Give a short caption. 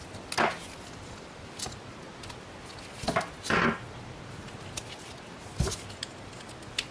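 Scattered small clicks, taps and short scrapes, some in quick clusters, as a thin metal pick pries the O-rings off plastic-bodied fuel injectors and the injectors are handled.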